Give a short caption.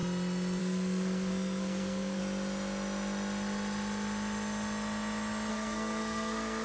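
Suzuki motorcycle engine pulling hard in sixth gear, its pitch climbing slowly and steadily as the bike gains speed.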